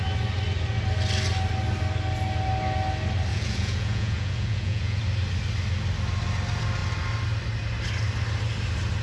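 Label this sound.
freight train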